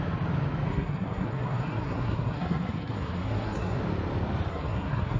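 Steady low rumble of road traffic and engines, even in level throughout, with no single event standing out.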